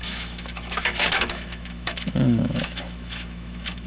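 Hands working cables and pushing plastic 4-pin Molex power connectors together inside a desktop PC case: scattered clicks and rustles, the loudest rustle about a second in, over a steady low hum.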